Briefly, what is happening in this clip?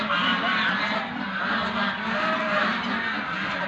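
A large flock of domestic geese and ducks honking and calling all at once in a dense, unbroken chorus as they are fed.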